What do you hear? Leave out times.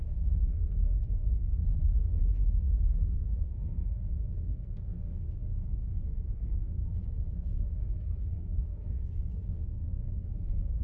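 Steady low engine and road rumble of a Hyundai Starex camper van rolling slowly down a concrete track, heard from inside the cabin.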